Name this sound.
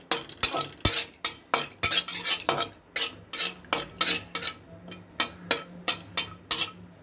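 spatula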